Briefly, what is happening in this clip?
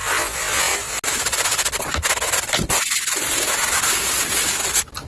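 A clothes iron pressed and pushed over a brown paper bag lying on carpet, the paper rubbing and rustling against the soleplate and the carpet pile.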